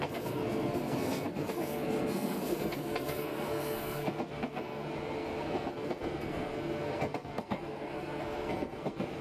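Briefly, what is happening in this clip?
Izukyu 8000 series electric train running, heard from inside the car: a steady hum with a held tone from its Hitachi-built traction equipment, over running noise and the clack of wheels on rail joints.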